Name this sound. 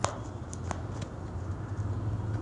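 handling noise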